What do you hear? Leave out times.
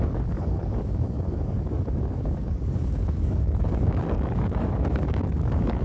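Wind rumbling steadily on the microphone of a moving car, over the car's road noise.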